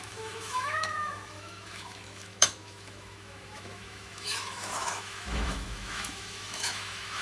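Slotted metal spatula stirring and scraping jackfruit pieces through masala in a steel kadhai, over a faint sizzle of frying. One sharp metal clack about two and a half seconds in is the loudest sound.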